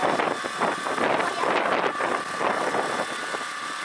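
A small engine on an electrofishing boat running steadily, with wind buffeting the microphone.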